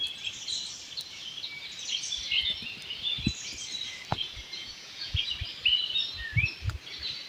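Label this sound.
birds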